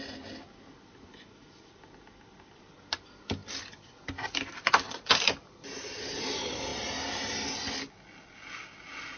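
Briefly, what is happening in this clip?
Snap-off craft knife cutting through printed paper on a cutting mat, partly drawn along a steel ruler.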